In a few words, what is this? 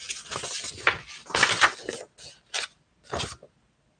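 paper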